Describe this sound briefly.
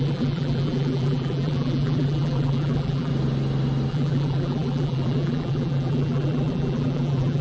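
Helicopter's engine and rotors running steadily in flight, heard from inside the cabin as a constant low hum that does not change in pitch or loudness.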